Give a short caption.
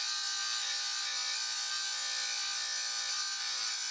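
Electric wet tile saw running steadily as its blade grinds through a floor tile fed along the sliding table. It makes a constant gritty hiss over the motor's hum.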